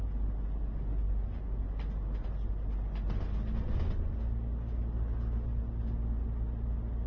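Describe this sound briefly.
Alexander Dennis Enviro 500 MMC double-decker bus cruising through a road tunnel, heard from inside the cabin: a steady engine hum over road and tunnel noise.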